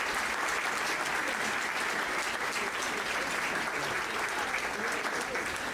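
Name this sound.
audience applause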